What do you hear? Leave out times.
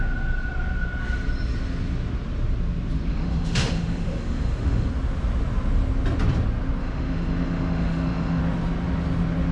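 Toronto subway car interior: the train's steady low hum and rumble.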